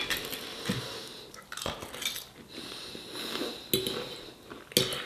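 Metal fork clinking and scraping on a plate, with a few sharp clinks, and chewing.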